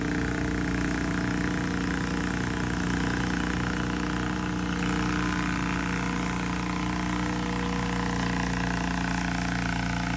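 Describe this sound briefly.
Modified garden pulling tractor's engine running hard under load as it drags a weight-transfer sled, its pitch slowly sinking as the load builds.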